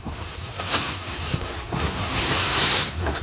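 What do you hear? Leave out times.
Rustling and swishing of a nylon sleeping bag as it is pulled out and lifted, with a few light knocks and clicks.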